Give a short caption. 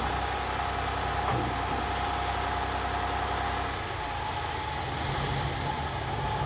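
Excavator's diesel engine running steadily while the machine is driven off.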